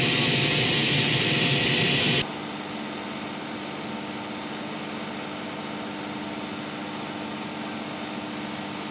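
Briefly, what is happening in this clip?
Flight-line jet engine noise in three sections split by abrupt cuts.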